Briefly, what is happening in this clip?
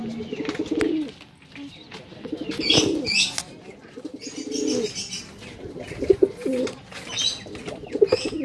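Male domestic pigeon (a young kolongan racing cock) cooing over and over at a hen.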